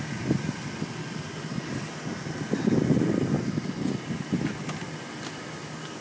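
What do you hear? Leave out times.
A vehicle engine idling steadily.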